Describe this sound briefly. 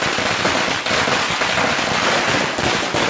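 A long string of firecrackers, a 3000-shell chain, bursting on the ground in a rapid, unbroken volley of sharp bangs, with a few brief lulls.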